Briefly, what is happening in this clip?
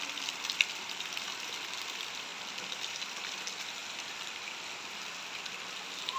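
Steady rain falling, a continuous even hiss.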